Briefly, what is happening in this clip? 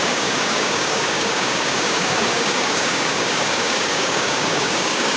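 Strong river cascade: white water rushing steadily over rocks.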